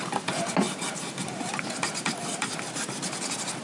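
Bristle paintbrush spreading PVA glue across a plywood board: faint scratchy brushing strokes, with a few light clicks, the sharpest about a second in.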